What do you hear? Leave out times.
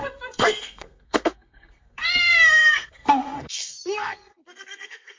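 A domestic cat with sticky tape stuck to its paws, meowing and yowling over and over in protest.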